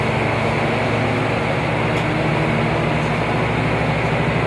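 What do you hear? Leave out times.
Running sound inside a JR Hokkaido KiHa 201 diesel railcar under way: the diesel engine works steadily under power, with a faint note that climbs slowly in pitch as the train gathers speed.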